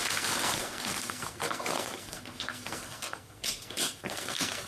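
A plastic mailer bag rustling and crinkling as wrapped parcels are pulled out of it, with about six sharp knocks as the packages are handled and set down.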